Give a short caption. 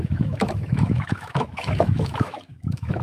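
Wind buffeting the microphone and water slapping against the hull of a small outrigger boat, uneven and gusty throughout, with scattered knocks.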